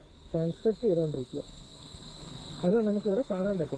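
A steady high-pitched insect drone from the roadside forest, with a man talking in two short stretches over it.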